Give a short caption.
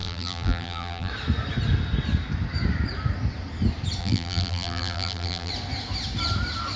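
Several birds chirping and calling in a tree, many short notes overlapping, some repeated rapidly in runs. A steady low rumble runs underneath.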